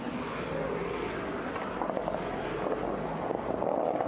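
Skateboard wheels rolling over street asphalt: a steady rolling noise that grows louder as the board picks up speed.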